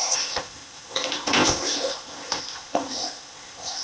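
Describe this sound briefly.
Sticky slime being kneaded and pulled apart by hand on a tabletop: irregular crackles and soft tearing sounds.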